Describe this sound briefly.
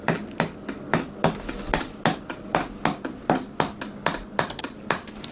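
A wooden wedge being driven into the saw cut at the top of a new wooden hammer handle, seating the handle in a ball peen hammer head.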